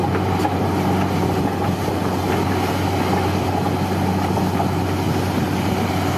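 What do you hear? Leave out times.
Truck-mounted borewell drilling rig running steadily.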